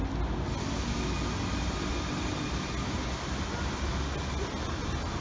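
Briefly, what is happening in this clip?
City street ambience.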